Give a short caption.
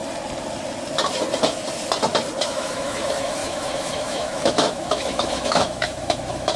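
Stir-frying in a wok: food sizzling over the heat while a metal ladle and spatula scrape and clack against the pan in quick, irregular strikes.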